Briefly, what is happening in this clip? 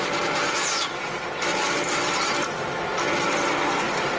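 Colchester Master 2500 metal lathe running while a twist drill is fed from the tailstock into the spinning workpiece under flood coolant: a steady whirr from the machine under a hissing, scraping cut.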